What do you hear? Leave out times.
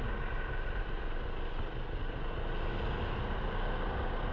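Onboard sound of a 13 hp single-cylinder rental kart engine running hard, its pitch rising and falling as it revs through the corners, under heavy wind rush on the microphone.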